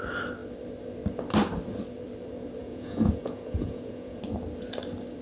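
Small plastic clicks of LEGO minifigure parts being pressed together by hand: a few scattered snaps, the loudest a sharp one about a second in. A faint steady hum runs underneath.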